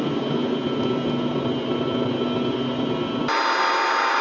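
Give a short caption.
SLJ900/32 bridge girder erecting machine running as it travels forward with a box girder, heard as a steady whirring drone with several steady high tones.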